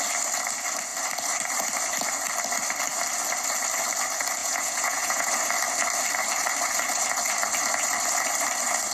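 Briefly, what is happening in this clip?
A roomful of people applauding, a long, steady round of clapping.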